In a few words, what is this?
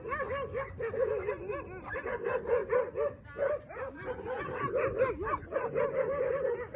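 dog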